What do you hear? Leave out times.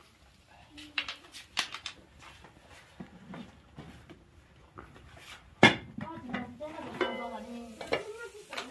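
Metal utensils and cooking pots clanking.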